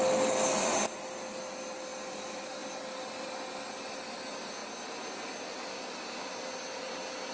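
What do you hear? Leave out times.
Hoover SmartWash automatic carpet cleaner's motor running steadily with a held whine over a rush of suction, very loud.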